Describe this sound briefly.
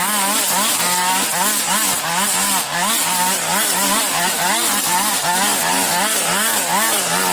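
Petrol strimmer cutting long grass, the engine revving up and down constantly as the throttle is worked.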